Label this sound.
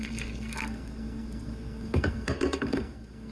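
liquid pouring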